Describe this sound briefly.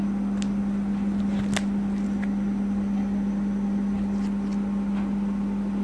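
Plastic coin-album pages being handled and turned, giving a few short clicks and crinkles.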